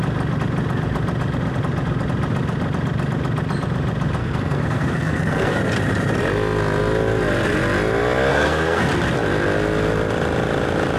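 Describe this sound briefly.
Motorcycle engine running steadily on the move.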